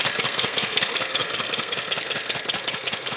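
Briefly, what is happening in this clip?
Single-cylinder stationary diesel engine running steadily with a fast, even chug while it belt-drives a borewell turbine pump. Water gushes from the pump's outlet pipe.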